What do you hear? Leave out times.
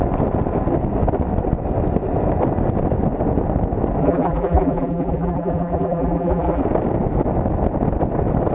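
Steady wind rush on the camera microphone of a motorcycle riding at road speed, mixed with the bike's running and road noise as one dense, low rumble.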